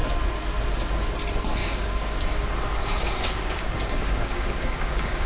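Irregular computer mouse clicks, a click every half second or so, over a steady low hum.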